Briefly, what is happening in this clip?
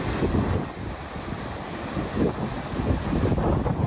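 Wind buffeting the microphone over the wash of surf breaking on a rocky shore. It gusts and eases, with a couple of brief lulls.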